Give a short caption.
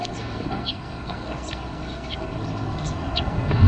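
Small birds chirping on and off, short high chirps throughout.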